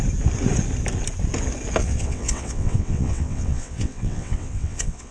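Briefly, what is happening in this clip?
Wind buffeting the microphone and mountain bike tyres rumbling over sandstone slickrock, with scattered sharp clicks and rattles from the bike.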